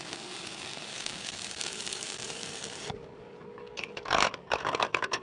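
A 7018 stick-welding arc crackling faintly and steadily for about three seconds, then cutting off abruptly. A few short scraping strokes follow, a wire brush on the fresh weld and steel plate.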